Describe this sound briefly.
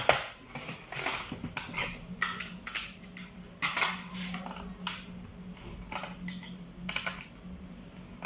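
Small hand screwdriver working screws out of a laptop's plastic bottom case: irregular clicks and light taps of the tool, screws and fingers on the plastic.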